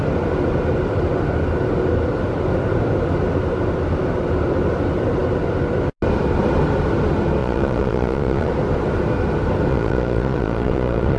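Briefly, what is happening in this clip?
Steady, loud engine-room drone of the ship's Wärtsilä 8L50DF dual-fuel eight-cylinder inline engines running, with a few steady tones over a low rumble.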